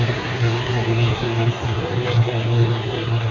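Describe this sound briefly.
Pigeon curry frying in an aluminium karahi while a metal spatula stirs and scrapes it.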